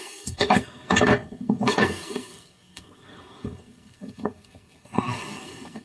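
Metal tweezers picked up and clicking against the workbench and a voltage regulator's brush holder: a few sharp clicks and knocks in the first two seconds, then light scraping and a short hiss near the end.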